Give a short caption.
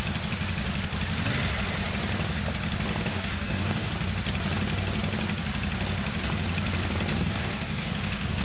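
Several ATV engines running at low revs as the quads crawl through a flooded stream, a steady low drone with small changes in revs.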